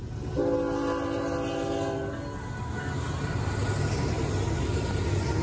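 Sound-equipped model diesel locomotives passing: a multi-note horn blows for about two seconds, starting about half a second in, over a steady engine rumble and the rolling noise of the train.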